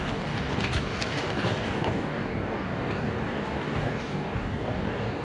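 Steady wind noise on the microphone, with a few short splashes and knocks about a half to one and a half seconds in as a catfish is netted over the side of the boat.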